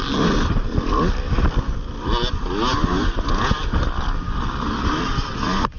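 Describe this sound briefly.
Yamaha dirt bike engine racing hard, its revs climbing and dropping again and again through the gear changes and throttle work over rough track.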